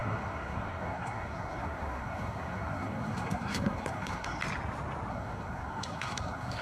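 Steady outdoor background with a cluster of sharp clicks and taps about three and a half to four and a half seconds in and a couple more a second and a half later, as a dog runs close by on grass.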